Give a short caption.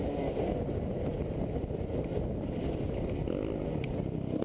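Motocross bike's engine heard on board while racing, its revs repeatedly climbing and dropping through the throttle and gear changes.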